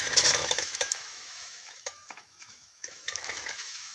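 Rustling and light clicks of plastic toy packaging being handled, most of it in the first second and a half, with a shorter, softer rustle about three seconds in.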